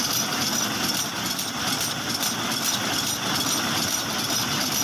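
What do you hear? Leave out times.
Old stationary diesel engine with a large flywheel, belt-driving a pulley, running steadily at an even, unchanging pace.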